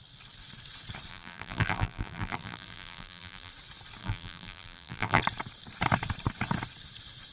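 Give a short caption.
Mountain bike descending a rough dirt forest trail, heard from a camera riding on the bike and rider: a steady rumble of tyres over the ground, broken by frequent, irregular sharp knocks and rattles as the bike hits roots and bumps.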